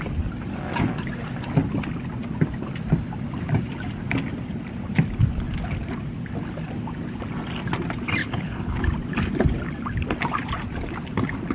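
Water lapping and slapping against an inflatable dinghy alongside a boat hull, over a steady low rush, with scattered small knocks and clicks as mooring lines and fittings are handled.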